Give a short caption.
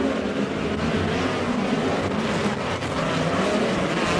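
Several midget race cars' engines running hard on a dirt oval, their pitch rising and falling as they accelerate through the turn and pass by.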